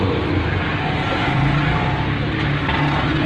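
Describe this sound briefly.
Car engine and road noise heard from inside the cabin, steady.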